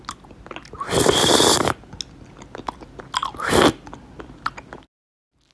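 A person eating rice and patin fish in tempoyak sauce by hand, close up: chewing and mouth noises, with a louder noisy stretch about a second in and a shorter one at about three and a half seconds.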